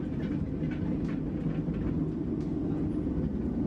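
Tram running on its rails, heard from inside the car: a steady low rumble with faint light clicks and rattles.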